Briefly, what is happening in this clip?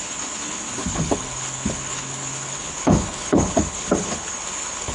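A hammer driving nails into rough-sawn wooden sheathing boards on a timber wall frame.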